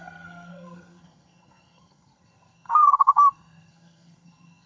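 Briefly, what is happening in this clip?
Zebra dove (perkutut) cooing.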